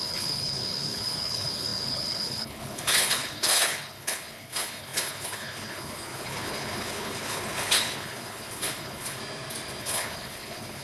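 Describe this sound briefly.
Machine-room sound of a 1971 Flohr Otis lift with a DC gearless machine and relay controller: a steady running hum while the car travels.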